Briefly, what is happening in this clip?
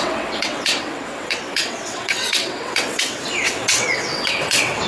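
Carbon steel knife blade struck repeatedly against a stone to throw sparks onto tinder.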